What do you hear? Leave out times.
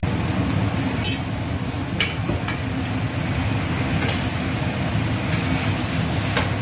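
Beef chunks and onion sizzling in a wide stainless steel pan while a metal ladle stirs them, with scattered clinks and scrapes of the ladle against the pan.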